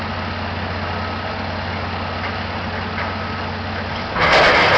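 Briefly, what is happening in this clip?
A Caterpillar hydraulic excavator's diesel engine runs with a steady hum. Several loud bursts of crashing and scraping rise over it as the machine breaks down a cinder-block building and moves the rubble.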